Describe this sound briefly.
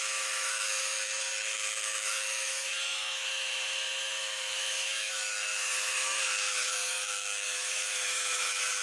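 Electric beard trimmer running continuously with a steady buzz, its pitch wavering slightly now and then.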